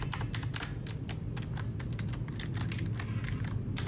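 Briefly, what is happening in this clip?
Qwerkywriter typewriter-style mechanical keyboard being typed on: runs of quick key clicks on its round keycaps, with short pauses between bursts.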